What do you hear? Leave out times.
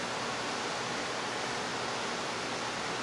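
A steady, even hiss and nothing else: room tone with recording noise.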